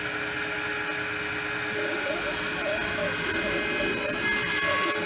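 Spindle of a DIY 5-axis CNC router running with a steady whine and hiss as its long cutter carves XPS foam, while the axis motors' tones rise and fall as the head moves. A louder hiss comes about four and a half seconds in.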